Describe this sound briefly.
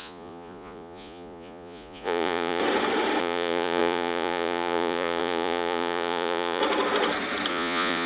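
Milling machine spindle running steadily while twist drills bore into an aluminium block.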